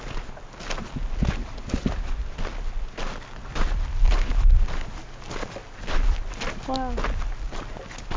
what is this
Soundscapes > Nature
Walking to the meadow at Silver Salmon Creek, Alaska. Some handling noise at beginning and end.
Birdsong, Meadow